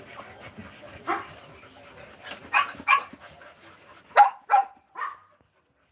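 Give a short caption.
Pomeranian puppies yapping: about six short, high yips, several in quick pairs.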